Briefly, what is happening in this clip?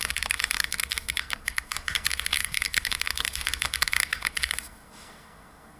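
Typing on a Space65 R3 mechanical keyboard with an FR4 plate, plate and case foam, lubed Divinikey Saru tactile switches and GMK keycaps: a rapid stream of keystroke clacks.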